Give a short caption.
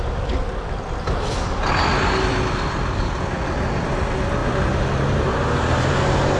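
City street traffic with vehicles passing and a steady low rumble.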